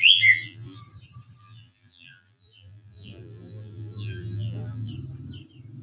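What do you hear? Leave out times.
Chestnut-capped thrush (anis kembang) singing.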